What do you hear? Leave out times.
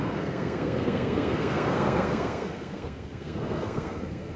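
Small waves breaking and washing up a sandy beach.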